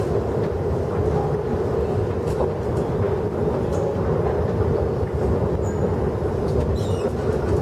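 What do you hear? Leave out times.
Long metro-station escalator running.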